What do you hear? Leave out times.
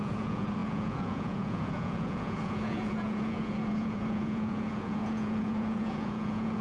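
Cabin noise of an MTR K-train running steadily at speed: an even rumble from the wheels on the rails, with a steady low hum.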